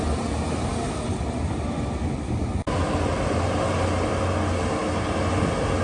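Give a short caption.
Shantui crawler bulldozer's diesel engine running steadily under load as it pushes soil.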